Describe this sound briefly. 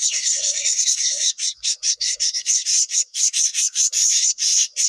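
Common myna nestlings begging in the nest.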